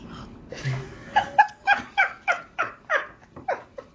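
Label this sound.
laughter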